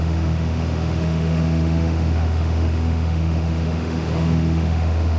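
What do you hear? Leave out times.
Steady aircraft engine drone heard inside the cabin.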